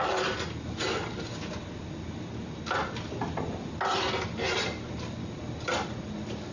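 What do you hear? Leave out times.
Kitchen clatter as chopped red onions are scraped off a wooden cutting board into a blue enamelled pot with a green spatula: irregular knocks, clinks and scrapes of spatula and board against the pot.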